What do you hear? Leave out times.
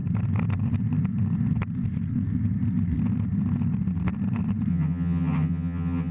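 Longboard wheels rolling over asphalt, heard from a camera mounted on the board's deck: a steady, loud low rumble with frequent small clicks.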